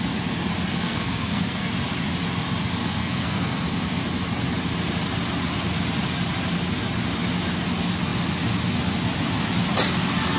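Gatra rice combine harvester's engine running steadily as it harvests, a constant low drone, with one short click about ten seconds in.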